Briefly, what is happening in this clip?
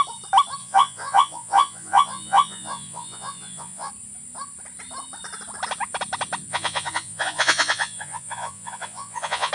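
White-breasted waterhens calling.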